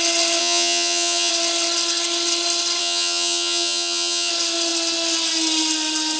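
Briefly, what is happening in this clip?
High-speed multifunction grinder's motor running at a steady pitch, its blade pulverising dry beans into powder.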